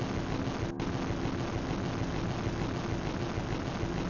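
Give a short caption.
Loud, steady rushing noise spread evenly from deep to very high pitches, with faint low humming tones that swell and fade. It is presented as a healing sound.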